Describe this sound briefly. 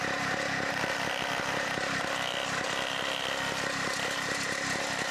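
A vintage snowmobile engine running continuously with a buzzy, chainsaw-like note.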